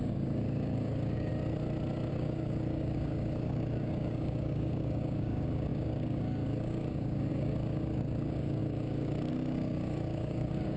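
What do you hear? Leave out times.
ATV engine running under way on a dirt trail, its pitch rising and falling with the throttle as the rider speeds up and slows down.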